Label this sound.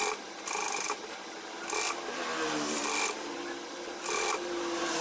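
sewing machine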